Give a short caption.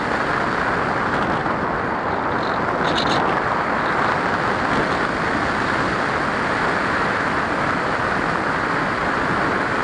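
Steady rush of air over the onboard camera of a ParkZone Radian RC glider in flight.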